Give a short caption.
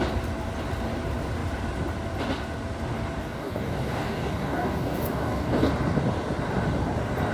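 A Chichibu Railway electric express train running along the track, heard from inside at the front of the car: steady running noise with a constant whine, and irregular clacks of the wheels over rail joints.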